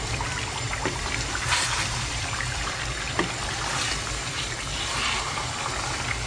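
Thick coconut-milk rendang gravy with chicken drumsticks simmering in a pan over low heat, bubbling steadily. A wooden spatula stirs it and knocks sharply against the pan twice.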